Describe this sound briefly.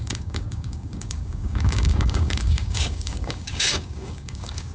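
Wood campfire crackling with scattered sharp pops as partly damp wood burns, over a steady low rumble.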